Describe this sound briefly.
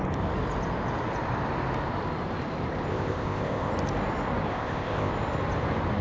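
Steady city road traffic noise.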